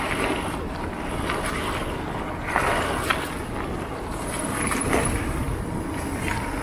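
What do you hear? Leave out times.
Mountain bike rolling fast down a dirt singletrack: steady tyre noise on dirt and leaf litter that swells and fades with the terrain, with a few short knocks from bumps.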